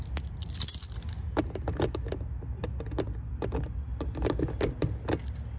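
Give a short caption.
A bunch of keys jangling while a key unlocks a travel trailer's plastic outdoor-shower hatch.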